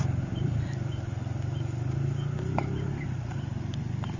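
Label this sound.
ambient rumble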